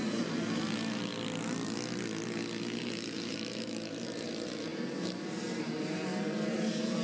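Several small two-stroke moped motocross bikes racing, their engines buzzing at high revs in overlapping pitches. One bike comes close near the end and gets louder.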